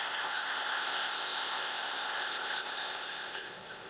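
Fish broth poured into a hot saucepan of onion and garlic frying in olive oil, hitting the oil with a loud sizzle that slowly dies down.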